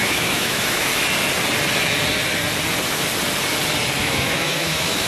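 A pack of 120cc two-stroke underbone racing motorcycles revving hard through a corner, their engines blurring into one dense, loud, steady din with faint wavering pitches.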